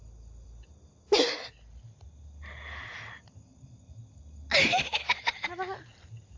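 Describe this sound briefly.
A person's short non-speech vocal outbursts.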